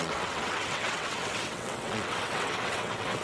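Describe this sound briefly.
Bundles of matches igniting in rapid succession in a chain reaction, a loud dense crackling hiss of many match heads flaring at once.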